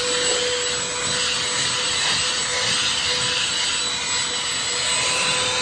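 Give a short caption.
Handheld vacuum cleaner running steadily while it vacuums carpet: a constant motor whine over rushing air.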